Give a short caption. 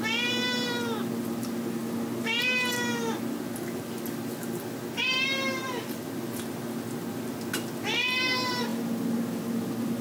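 A domestic cat meowing over and over.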